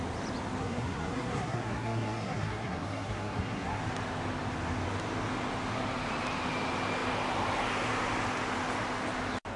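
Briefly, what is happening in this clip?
Outdoor car-park background noise of motor vehicles running and moving about.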